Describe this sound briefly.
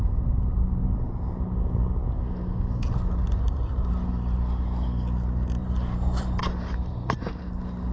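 Steady low engine drone.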